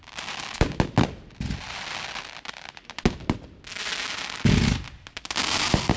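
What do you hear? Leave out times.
Ground-fired consumer fireworks going off in quick succession: launch thumps and bangs of bursting shells, close together.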